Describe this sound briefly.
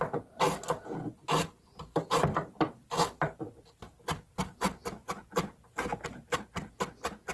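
Chef's knife cutting fresh ginger root on a plastic cutting board.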